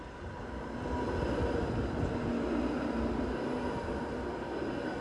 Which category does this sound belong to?
Sound effects > Vehicles